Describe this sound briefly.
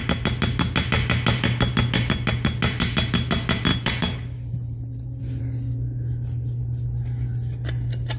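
Small hammer tapping dents out of an aluminum seat molding held over an anvil.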